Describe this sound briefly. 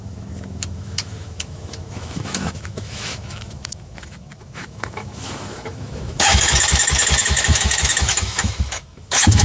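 Honda TRX250 ATV engine being started.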